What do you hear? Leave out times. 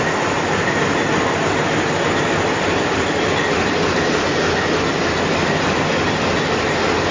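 Steady railway train noise.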